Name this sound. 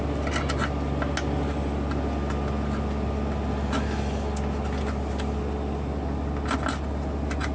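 hum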